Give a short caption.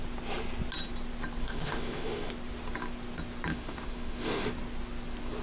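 Small metallic clicks and short scrapes of a hex key turning a cap screw into a tapped hole in a super spacer's cover plate, over a steady low hum.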